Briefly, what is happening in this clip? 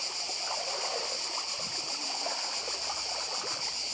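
A cicada chorus buzzes steadily and high-pitched throughout. Under it, small waves lap and trickle over shore pebbles in irregular swells.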